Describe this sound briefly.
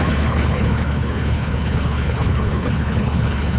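Off-road 4x4's engine running steadily under load, with the continuous rumble of the vehicle driving over the track.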